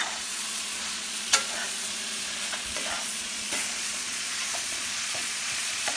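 Squid and cabbage sizzling in a frying pan while a wooden spatula stirs them, knocking and scraping against the pan, with a sharp clack about a second in.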